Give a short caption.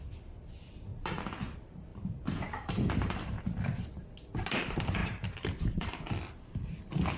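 Yorkshire terrier puppy running and playing on a hard floor: irregular scuffles and taps.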